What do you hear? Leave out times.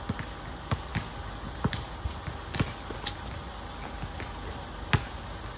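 Basketball being dribbled on a hard outdoor court: a string of sharp bounces at an uneven pace.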